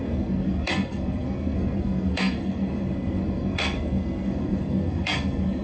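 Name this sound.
metronome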